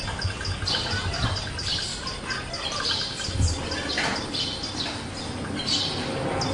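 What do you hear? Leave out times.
Small birds chirping in the background throughout.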